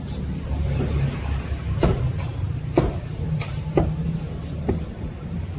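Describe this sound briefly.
Meat cleaver chopping a roast bird on a thick wooden chopping block.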